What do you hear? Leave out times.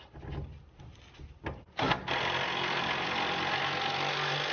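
Scattered clicks and clanks of hand tools and metal parts.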